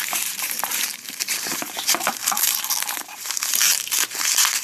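Plastic bubble-wrap packaging crinkling and crackling irregularly as it is handled and pulled off a small LiPo battery pack.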